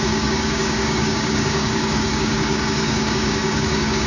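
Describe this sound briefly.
Kenwood stand mixer motor running steadily at about speed 5½ with a constant hum, its flat beater working a wet liquid sourdough starter in a steel bowl.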